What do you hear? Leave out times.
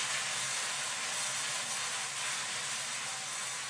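Five hand-cranked wire lottery cages spinning together.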